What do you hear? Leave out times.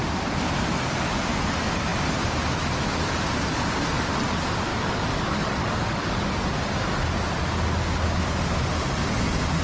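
Waterfall on the Gooseberry River, a steady rush of heavy water swollen by recent rain.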